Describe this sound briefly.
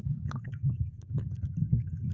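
Muffled underwater sloshing and bubbling picked up by a camera below the surface, with a few sharp clicks scattered through.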